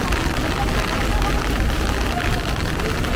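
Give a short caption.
Heavy rain drumming on an umbrella overhead, a steady patter of dense, sharp drop hits.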